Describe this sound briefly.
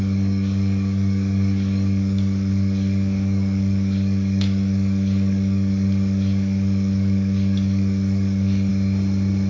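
Bucket milking machine running: a steady vacuum-pump hum with the pulsator clicking lightly at a regular pace.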